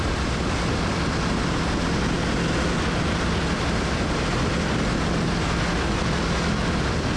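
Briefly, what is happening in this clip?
Kawasaki Z650's parallel-twin engine running at a steady pitch while riding, under heavy wind rush on the microphone.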